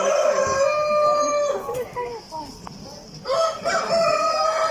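Rooster crowing twice: two long, held crows of about two seconds each, with a pause of under two seconds between them.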